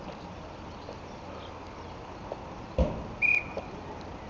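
A single sharp thump about three seconds in, followed moments later by one brief, high, steady whistle note, over low outdoor background noise beside a standing steam train.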